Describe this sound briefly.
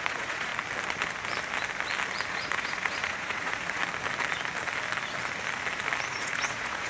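Steady rain pattering, a dense even crackle.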